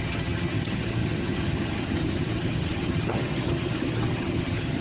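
Battered plantain slices frying in hot oil in a skillet: a steady sizzle with a few small pops.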